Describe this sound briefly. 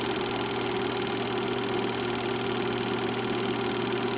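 Film projector running with a steady, fast mechanical clatter.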